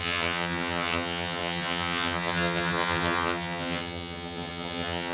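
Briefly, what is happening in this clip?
Ocean surf.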